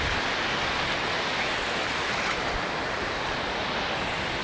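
Steady wash of ocean surf breaking on the beach, with a low wind rumble on the microphone.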